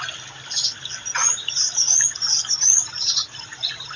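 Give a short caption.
Outdoor ambience of birds chirping.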